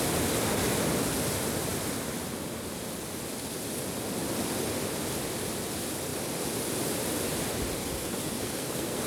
Long Lane, Ackworth, West Yorkshire, UK - Strong wind in dry oak leaves